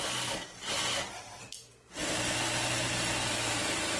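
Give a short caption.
Industrial sewing machine stitching fabric: two short bursts of running, a click and a brief pause.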